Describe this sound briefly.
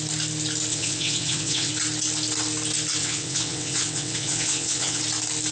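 Peeled boiled eggs shallow-frying in hot oil in a kadhai: a steady sizzle dotted with frequent sharp pops and crackles as the eggs spatter.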